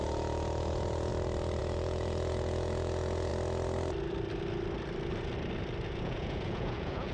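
Mini bike's small single-cylinder engine running flat out at steady high revs, with heavy wind and trail noise. About halfway through the sound changes abruptly to another steady engine note, still at speed.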